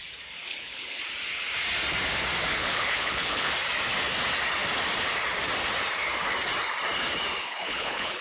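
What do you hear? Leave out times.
Freight train hauled by an EF210 electric locomotive approaching and passing close by at speed.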